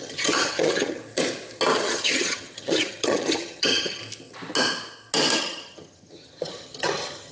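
Steel ladle stirring and scraping a thick spice masala around a metal cooking pot, with a faint sizzle of the spices frying in oil. A quick run of uneven scraping strokes stops about three-quarters of the way through.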